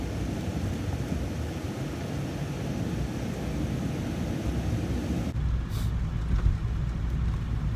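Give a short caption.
Cargo van driving on a snow-covered road, heard inside the cab: a steady engine and tyre rumble.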